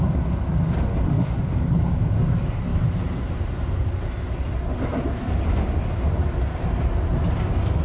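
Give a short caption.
Tobu 8000-series electric train running at speed between stations, heard from inside the leading car: a steady rumble of wheels on rail with the clack of rail joints, under a faint motor hum.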